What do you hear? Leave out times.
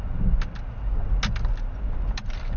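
Car engine idling steadily.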